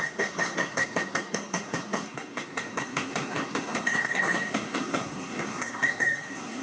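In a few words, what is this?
hydraulic breaker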